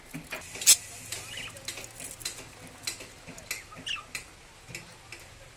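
Pet budgerigar making a quick, irregular run of small clicks and scratchy noises with a few short high chirps; one sharp click about a second in is the loudest.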